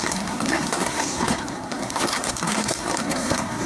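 The plastic wrapping of a compressed peat moss bale crinkling and rustling as a child grips and heaves at it. There is one sharper knock about one and a half seconds in.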